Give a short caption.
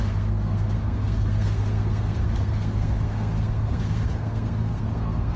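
Scania N230UD OmniCity bus's diesel engine heard from inside the passenger saloon, running steadily under way.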